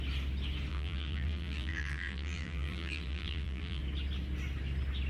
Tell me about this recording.
Birdsong, Traffic Sound, under the Bridge, Train traveling through, Very hot weather, Zoom H2n MS+ XY